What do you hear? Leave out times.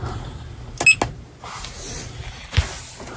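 Foxwell AutoMaster Pro OBD2 scan tool beeping as its keys are pressed to erase trouble codes.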